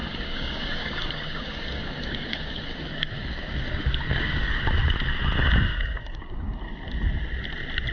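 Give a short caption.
Underwater sound picked up through a GoPro housing held in the sea: a steady wash of water noise and low rumble, with many faint scattered clicks.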